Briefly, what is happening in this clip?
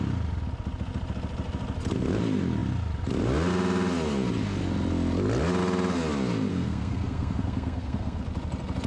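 Supermoto motorcycle engine running on a newly fitted aftermarket CDI, being test-run: it idles steadily.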